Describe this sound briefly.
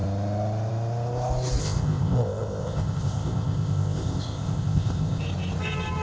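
Sport motorcycle engine running at riding speed.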